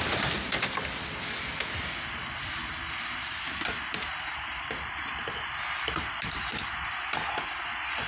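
Scattered light clicks and plastic knocks as a portable tyre compressor's power cord and cigarette-lighter plug are handled and pushed into a car's 12-volt socket, the sharpest cluster of clicks between about five and a half and seven seconds in, over a steady hiss.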